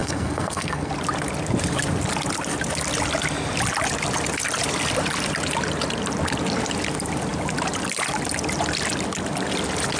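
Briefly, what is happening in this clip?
River water lapping and trickling against the stones of a riverbank, with scattered rustles and clicks throughout.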